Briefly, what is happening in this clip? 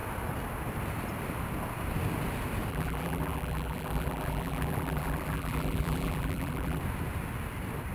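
Steady low rumble of wind buffeting the microphone of a camera on a moving bicycle, mixed with the sound of car traffic driving alongside.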